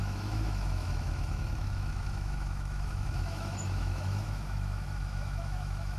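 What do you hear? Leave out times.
Diesel tractor engines running steadily under load while a tractor and its paddy-laden trolley are pulled out of deep mud.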